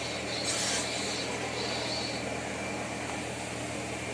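Steady mechanical hum of print-factory machinery running, with a brief hiss about a second in.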